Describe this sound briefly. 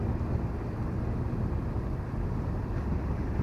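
Steady outdoor noise of wind and passing road traffic.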